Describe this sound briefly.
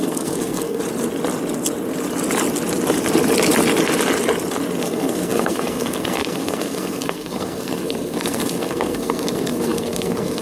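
Bicycle tyres rolling over packed fine gravel.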